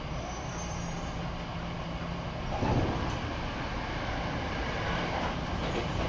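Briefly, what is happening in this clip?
Running noise of a Hankyu Kyoto Line electric commuter train heard from inside the carriage: a steady rumble of wheels on rails.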